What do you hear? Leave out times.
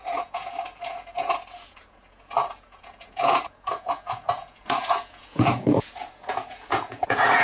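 Irregular clicks, taps and knocks of parts being handled and fitted by hand.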